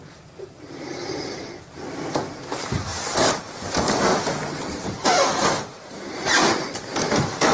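Footsteps and handling noise of someone moving about a small room: an irregular string of short scuffs and knocks, a few of them a little louder in the second half.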